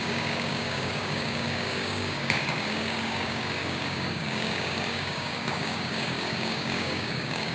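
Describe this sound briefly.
Several riding lawn mower engines running at once, with sharp knocks now and then as the mowers crash into each other.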